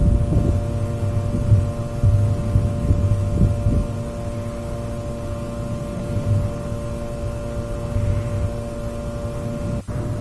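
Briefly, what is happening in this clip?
Steady electrical hum of fluorescent ceiling lights, with irregular low thumps underneath.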